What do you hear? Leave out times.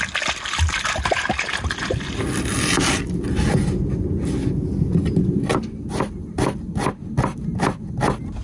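Scattered knocks and handling of kitchen things.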